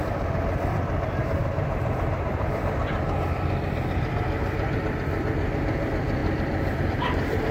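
A vintage tractor engine idling steadily in the background.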